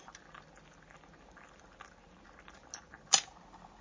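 Aluminium moka pot on a small electric stove, crackling and sputtering as its water boils, with scattered sharp clicks, the loudest about three seconds in.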